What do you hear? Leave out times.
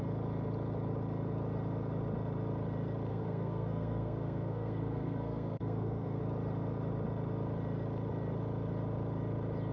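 DeWalt DXGNI2200 2200-watt inverter generator running steadily.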